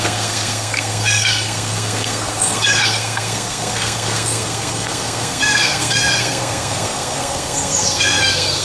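A wild turkey gobbling: about five short rattling calls a couple of seconds apart.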